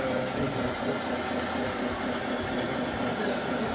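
Indistinct background voices, several people talking at once in a hall, with no clear sound from the model trucks standing out.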